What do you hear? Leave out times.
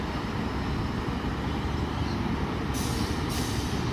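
Sydney suburban electric train at a station platform.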